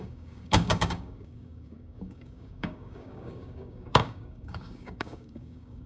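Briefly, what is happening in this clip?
Cuisinart toaster oven opened and a metal loaf pan pulled out across its wire rack: a series of metal clicks and clanks.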